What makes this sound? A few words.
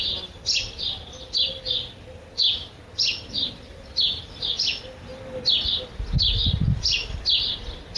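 chirping animal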